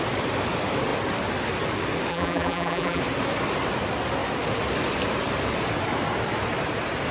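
Fountain jets splashing down into the basin and water spilling over its rim: a steady rushing splash.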